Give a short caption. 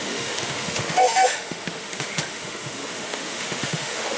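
A 7¼-inch gauge Fairlie-type miniature steam locomotive running along its track, with the steady clatter of wheels on rail heard from the footplate.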